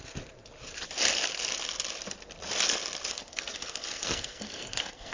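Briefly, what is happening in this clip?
Plastic packaging crinkling and rustling as it is handled, in irregular bursts.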